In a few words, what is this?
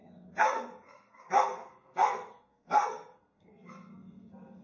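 dog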